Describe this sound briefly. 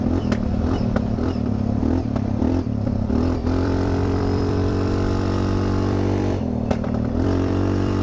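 Linhai 400S Dragonfly ATV's single-cylinder engine running loud through a cheap fake Akrapovic aftermarket exhaust while cruising on the road. The throttle is eased off and opened again several times.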